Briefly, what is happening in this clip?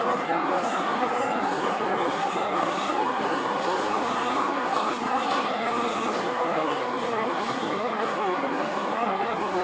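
Docklands Light Railway train running at speed through a tunnel, heard from inside the carriage: steady wheel-on-rail rumble with a motor whine.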